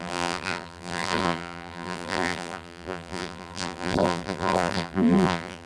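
Hands handling a ceiling fan on a workbench: scattered clicks, taps and rustles from its plastic canopy, fittings and wires.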